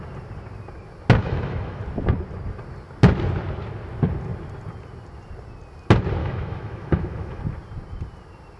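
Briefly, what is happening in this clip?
Firework salute cake firing its aerial salutes.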